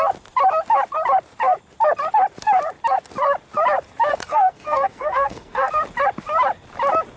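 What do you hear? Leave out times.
A pack of beagles baying in a steady, overlapping chorus of short repeated calls while running a rabbit's scent trail.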